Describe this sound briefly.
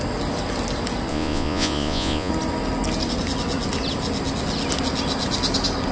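Outdoor ambience.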